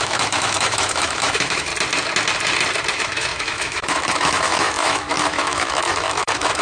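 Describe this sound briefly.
Dozens of marbles rolling together down a homemade marble run, a dense, steady rattle of clicks as they knock against each other, the track and its card baffles.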